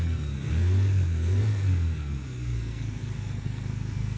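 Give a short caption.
Small 144F four-stroke 4 hp (60cc) engine mounted on a kayak, running out of the water and revved up and down over and over as the throttle is worked.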